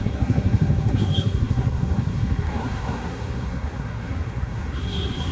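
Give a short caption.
Road traffic running steadily.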